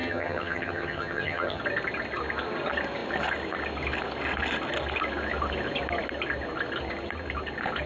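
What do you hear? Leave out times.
Aquarium water trickling and dripping.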